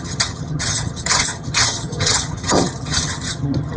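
Hand-twisted pepper grinder grinding over a tray of vegetables: a run of short gritty grinding strokes, a few a second. A knock near the end as it is set down on the counter.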